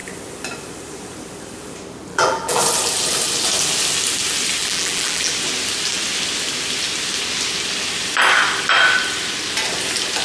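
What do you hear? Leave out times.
Diced onions sizzling steadily in hot bacon fat in a stainless steel sauté pan.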